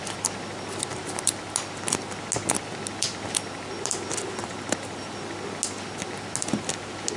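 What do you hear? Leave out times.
Lock picking in the 18-wafer Duo core of an Illinois padlock.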